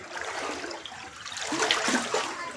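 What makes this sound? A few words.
water splashing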